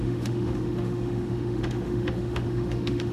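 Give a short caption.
A steady low mechanical hum.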